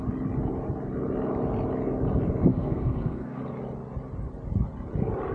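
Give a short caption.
A steady engine hum, with irregular low rumbling from wind on the microphone.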